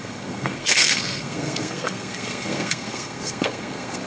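Eating and handling sounds from a bagel with cream cheese: a short crackly crunch about a second in, then faint chewing and a few light clicks.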